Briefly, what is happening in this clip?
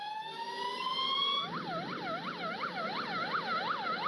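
Ambulance sirens.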